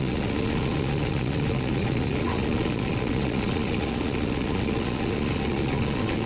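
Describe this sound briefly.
1981 Ford 555 backhoe engine running steadily while the boom and ditching bucket dig, its note shifting a little as the hydraulics take load.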